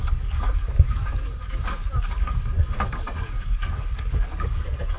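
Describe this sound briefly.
Footsteps knocking on the wooden planks of a footbridge over a steady low rumble, with passers-by talking.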